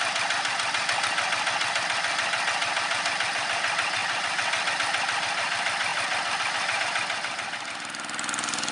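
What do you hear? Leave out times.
Single-cylinder diesel engine of a two-wheel walking tractor running steadily under load.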